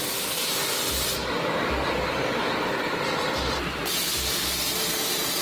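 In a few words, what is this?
gas burner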